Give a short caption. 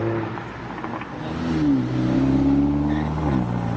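Mercedes-AMG A45 hatchbacks' turbocharged four-cylinder engines accelerating hard. The engine note repeatedly rises in pitch and drops back at each upshift, several runs in a row, with a few sharp cracks among them.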